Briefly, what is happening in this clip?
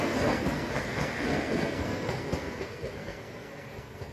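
c2c Class 357 electric multiple unit passing close at low speed.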